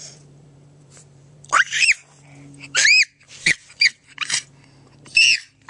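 A dog whining: about five short, high-pitched whimpers that rise and fall in pitch.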